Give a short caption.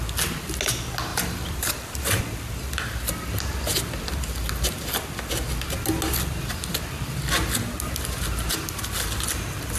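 Soft slime being pressed, poked and stretched by fingers, giving irregular sticky clicks and small pops over a low steady hum.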